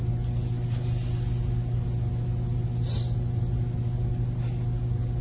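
Steady low electrical hum with a faint hiss, the room tone of the recording, with one short soft hiss about three seconds in.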